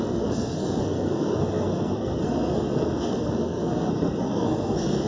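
Steady engine and road noise inside the cabin of a moving city bus, with three brief high hisses along the way.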